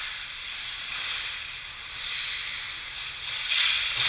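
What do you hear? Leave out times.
Ice hockey play: skate blades scraping and hissing on the ice, broken by several sharp clacks of sticks and puck.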